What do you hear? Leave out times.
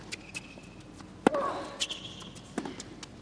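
Tennis baseline rally on a hard court.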